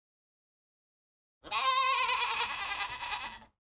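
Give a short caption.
Sheep bleating.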